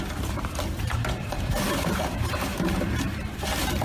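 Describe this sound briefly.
Lumps of charcoal being shifted by hand in the metal firebox of a drum grill: scattered light clinks and scrapes.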